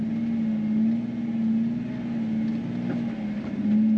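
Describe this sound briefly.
Jeep engine and drivetrain heard from inside the cabin while crawling over slickrock.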